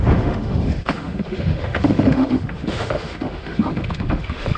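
Wind buffeting the microphone, heaviest in the first second, over irregular knocks and rustles from handling a landed pike in a boat.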